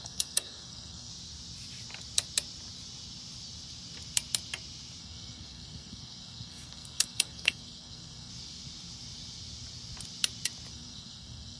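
Sharp metallic clicks in pairs and threes, a group every two to three seconds, from a wrench on the cylinder head bolts as the head is bolted down, working from the middle bolts outward.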